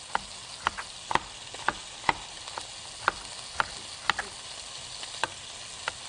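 Chef's knife chopping raw baby red potatoes on a cutting board: a quick, irregular run of sharp taps, about two a second, that stops near the end. Under it runs the steady sizzle of chicken breasts browning in a skillet.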